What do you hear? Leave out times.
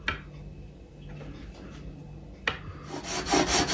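Rapid back-and-forth rubbing of a file or abrasive stone on a guitar neck's metal frets during fret dressing.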